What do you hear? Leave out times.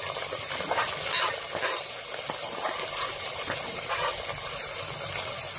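Hot oil tempering of mustard seeds and onions sizzling as it is poured into mutton curry in a pressure cooker, with a metal spoon scraping and clinking against the pans.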